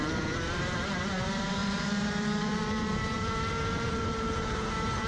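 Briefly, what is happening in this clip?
Rotax Max Evo 125cc single-cylinder two-stroke kart engine at full throttle, heard from on board; its pitch climbs steadily as the kart accelerates, levels off at high revs.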